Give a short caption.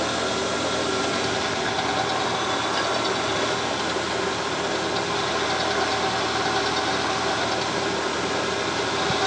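Milling machine running steadily, its spindle turning a twist drill that bores a hole into a metal base plate.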